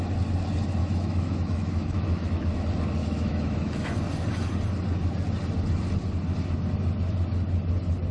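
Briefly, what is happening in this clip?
The twin Allison V-1710 V-12 engines of a P-38J Lightning running at taxi power, a loud, steady low engine note from the two propeller engines.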